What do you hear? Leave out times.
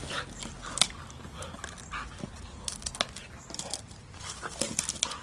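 A small terrier-mix dog playing with a dead wooden log on grass: an irregular run of scrapes, knocks and rustles as he grabs, chews and drags it, mixed with the dog's own sounds.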